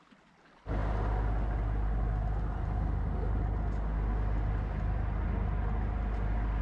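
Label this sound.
boat engine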